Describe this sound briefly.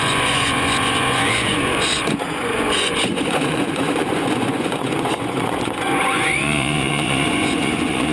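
Electric motor and propeller of a HobbyZone Super Cub RC plane whining, heard from a camera mounted on the plane, with its pitch sliding as the throttle changes.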